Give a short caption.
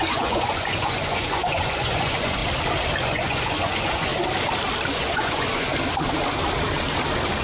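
Freshwater stream flowing steadily, with a few short clicks over the running water.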